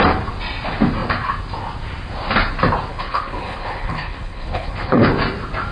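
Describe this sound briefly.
A few dull knocks and bumps.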